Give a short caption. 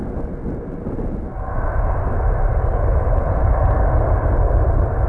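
Jet engines of a Boeing 777-300ER, its GE90-115B turbofans, running ahead of takeoff.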